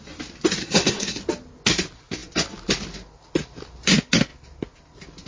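Handling noise: a string of irregular clicks and light knocks, with the loudest two close together about four seconds in.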